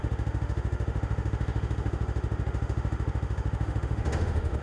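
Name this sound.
small engine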